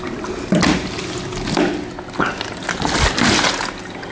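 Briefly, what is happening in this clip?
Plastic bottle of partly frozen water being handled and shaken: water sloshing inside around the ice, with the plastic knocking and crinkling in a few irregular bursts.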